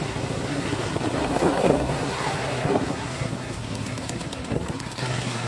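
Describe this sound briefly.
Motorcycle engines passing one after another, their notes rising and falling in pitch as the bikes accelerate past and move away.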